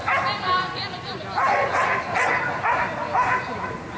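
A dog barking repeatedly, a string of short, high barks about every half second.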